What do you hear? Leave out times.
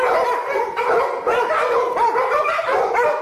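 A pack of pit bull–type dogs barking and yipping over one another in a loud, unbroken din.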